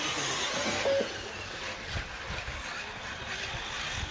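Radio-controlled buggies running on the track: a steady, noisy whir, with a short high beep about a second in.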